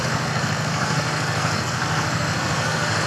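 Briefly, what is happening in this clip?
Small farm tractor engine running steadily while towing a trailer, with a rapid, even beat.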